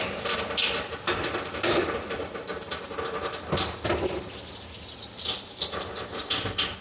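Tap water running into a kitchen sink with frequent clattering of items being handled and washed; it stops abruptly about seven seconds in.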